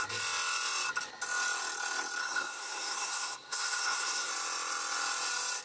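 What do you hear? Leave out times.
Turning tool cutting a large oak blank spinning on a wood lathe: a steady scraping hiss of the tool shearing the wood, broken by several brief gaps.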